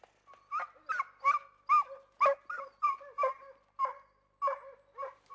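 Hunting dog barking in a rapid series of about a dozen sharp barks, roughly two a second: a hound giving voice as it chases a wild boar.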